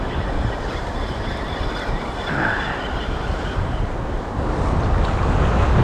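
Steady wind buffeting the microphone, a low rumble over the wash of choppy surf water.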